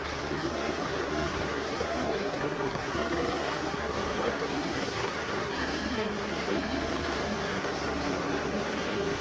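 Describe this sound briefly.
Helicopter hovering, its rotor beating steadily and evenly.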